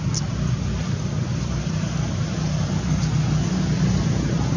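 Steady low outdoor rumble with an even hiss over it, and one short sharp click about half a second in.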